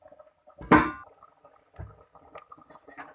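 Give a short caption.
Cooking utensils knocking against an aluminium pot of milk, with spoon and liquid sounds.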